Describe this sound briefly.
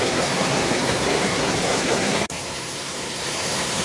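Cyclone floodwater rushing down stone steps and pouring over a stone wall in a steady, loud rush.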